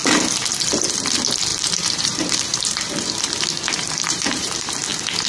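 Sliced onion, dried red chillies and garlic sizzling in hot oil in an aluminium kadai, with a steady hiss as they fry. A steel spoon stirring them clicks and scrapes against the pan, with a sharper knock about a quarter second in.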